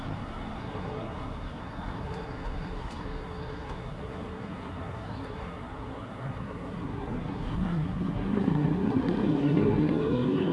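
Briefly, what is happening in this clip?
Steady low city traffic hum.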